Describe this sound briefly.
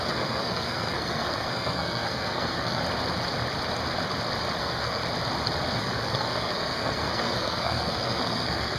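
Whitewater rushing steadily through a river wave, a constant even roar of churning water with a river flow of 630 cfs.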